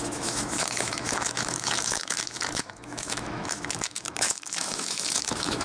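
Crimped trading-card pack wrapper crinkling and being torn open by hand: dense, irregular crackles and rustles, with short lulls about three and four and a half seconds in.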